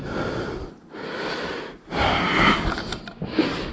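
A man breathing hard close to the microphone: about four breaths of roughly a second each, with short pauses between.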